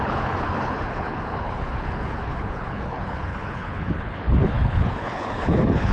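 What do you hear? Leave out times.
Road traffic at a street intersection, cars passing one after another with swells of tyre and engine noise.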